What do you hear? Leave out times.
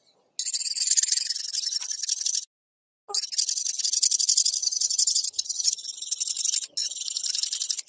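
A hand file rasping along a steel cleaver blade in repeated strokes, a steady high hiss broken by short pauses between strokes.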